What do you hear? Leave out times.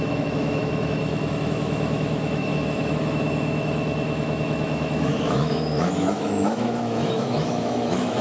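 Race-tuned Isuzu D-Max 3.0 turbo-diesel pickups at the drag-strip start line: engines idling steadily.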